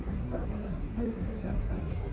Zhongshan S. Rd., Zhongzheng Dist., Taipei City - Protest
Civic groups are speeches, Traffic Noise, Sony PCM D50 + Soundman OKM II